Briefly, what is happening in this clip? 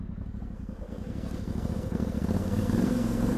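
Yamaha Ténéré 700's parallel-twin engine running at low revs in first gear as the motorcycle crawls through deep loose pebbles, with the tyres crunching and scraping over the stones.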